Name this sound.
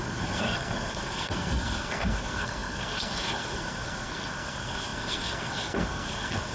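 cat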